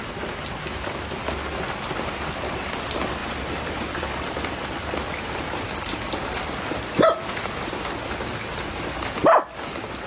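Steady rain falling on a wet paved patio. Near the end a small dog gives two short, loud barks, then a fainter one.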